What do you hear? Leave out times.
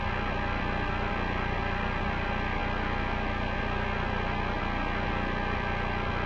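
Steady hum with several fixed tones that hold an even level throughout, the background of the Space Shuttle Atlantis flight-deck audio feed.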